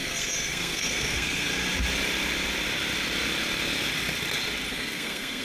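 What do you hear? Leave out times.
Go-kart engines running and tyres rolling on the track, heard from onboard a kart lapping at speed, with short high squeaks now and then and a few sudden knocks.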